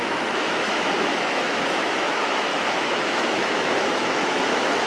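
Steady, even rushing noise of a passing train, without wheel clicks or engine note.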